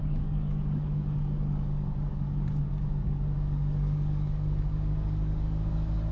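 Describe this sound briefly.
Chevrolet Vectra's engine heard from inside the cabin while driving, a steady low drone.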